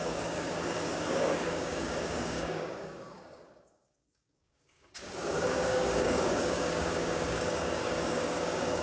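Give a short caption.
Pressure washer running as its wand sprays water against a pickup truck: a steady motor hum under a hiss of spray.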